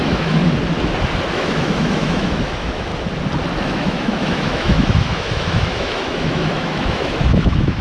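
Sea waves washing and breaking against shoreline rocks, a steady hiss, with gusts of wind rumbling on the microphone about halfway through and again near the end.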